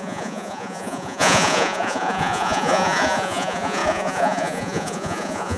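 A track starter's pistol fires once, a sharp crack about a second in, starting the race. Spectators' voices shout and cheer after it.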